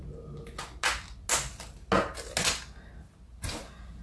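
Scissors snipping several times, short sharp clicks about half a second apart, cutting the tags off a sock.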